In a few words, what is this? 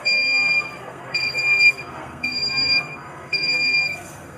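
inverter buzzer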